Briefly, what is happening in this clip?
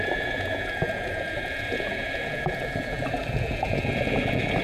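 Underwater sound of scuba diving.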